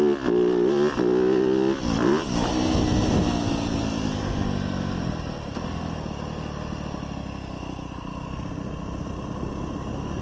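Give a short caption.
2024 Yamaha YZ250F's 250 cc four-stroke single-cylinder engine ridden hard, revving up through the gears with a quick drop in pitch at each shift.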